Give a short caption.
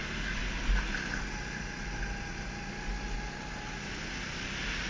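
Go-kart engine running through a lap, its pitch rising and falling as the kart accelerates and slows for corners, with bouts of heavier low rumble.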